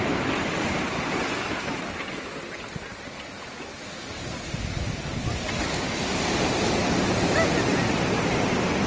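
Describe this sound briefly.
Sea surf breaking and washing in foam over rocks and sand.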